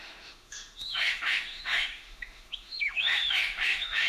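Palm cockatoo giving two harsh screeching calls, each about a second long, the first about a second in and the second about three seconds in, with a few short whistled notes between them.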